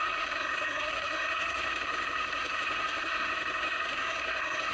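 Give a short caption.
Small fishing boat's motor running steadily at trolling speed. A few steady high tones sit over an even rushing noise.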